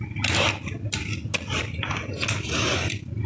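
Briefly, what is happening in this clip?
Y-shaped vegetable peeler scraping the skin off a bottle gourd in repeated short strokes, each with a faint crisp scratch and click.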